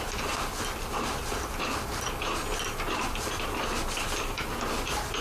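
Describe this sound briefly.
Irregular small metal clicks and ticks of an assembly bolt being turned by hand into the frame of an upturned upholstered club chair, finger-tight before the final tightening with the tool.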